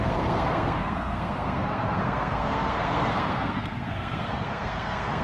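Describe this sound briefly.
John Deere tractor's diesel engine running steadily under load while pulling a plough through the soil, a continuous dense rumble.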